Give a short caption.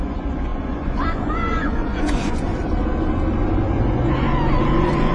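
Film sound mix: a dense low rumble that swells steadily louder.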